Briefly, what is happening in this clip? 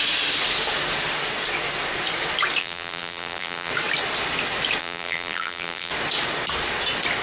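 Kitchen tap water running through a flexible metal spout into a stainless steel bowl as tuna eyes are rinsed.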